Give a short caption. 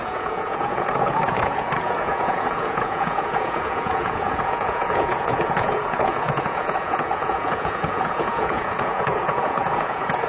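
Piko G-scale BR 80 model locomotive running on brass track: the electric drive's steady mechanical running noise, with scattered sharp clicks from the wheels on the track.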